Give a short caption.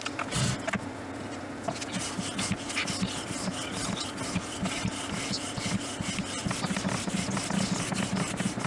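Bookbinder's plough being worked back and forth along a clamped stack of paper, its blade shaving the edge in a long run of quick scraping strokes.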